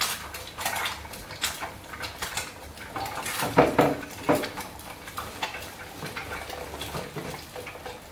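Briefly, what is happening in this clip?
A duck egg frying in oil in a pan, crackling and spitting, mixed with clinks and knocks of kitchen utensils and cookware.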